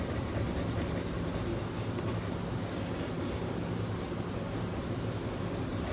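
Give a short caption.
Pen writing on paper in a spiral notebook, faint and scratchy, over a steady low hum.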